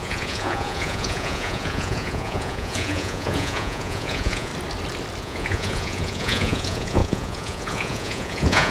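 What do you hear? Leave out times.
Tap water running into a stainless steel sink as a whole fish is rinsed and rubbed clean under the stream.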